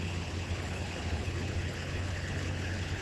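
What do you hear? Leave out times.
Vehicle engine idling.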